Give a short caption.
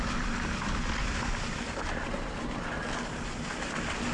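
Electric mountain bike riding a dirt trail covered in leaves: tyres rolling over dirt and leaves, with a steady rush of wind and trail noise and a faint steady low hum throughout.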